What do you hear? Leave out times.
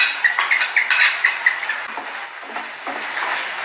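Wooden spatula scraping and tapping in a frying pan as marinated chicken is tipped into a simmering tomato gravy and stirred, over a faint sizzle.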